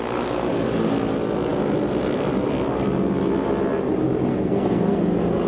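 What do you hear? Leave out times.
Vintage 250–400cc single-cylinder flat-track racing motorcycles at full throttle: a steady, loud engine drone with a slight waver in pitch.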